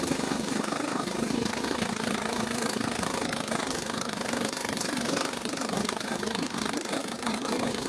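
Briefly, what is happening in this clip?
Arctic Cat 250 ATV engine running under load as it tows snowboarders on ropes, its pitch rising and falling with the throttle.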